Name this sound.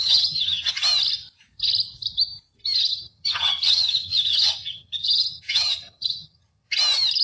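sparrow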